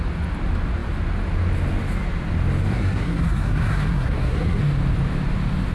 中山區聚葉里, Taipei City - Small park
Environmental sounds, Traffic Sound, Birds
3 April 2014, 11:41